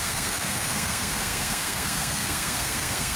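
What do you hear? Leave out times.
Heavy rain falling steadily during a thunderstorm.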